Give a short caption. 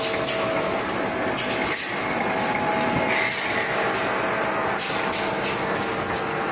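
Automatic laundry-detergent bottle filling and capping line running: steady machine noise with a constant hum and irregular sharp clicks and short hisses.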